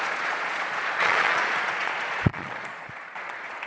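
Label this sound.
applause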